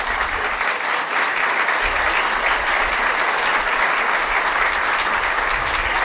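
An audience applauding: dense, steady clapping that breaks out suddenly.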